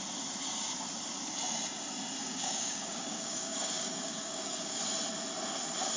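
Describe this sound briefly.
Model McOnie's steam engine running on live steam: a steady hiss of steam with the mechanical running of the engine.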